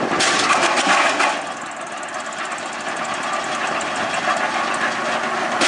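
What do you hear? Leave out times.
PTO-driven REMET RP-200 drum wood chipper running off a tractor.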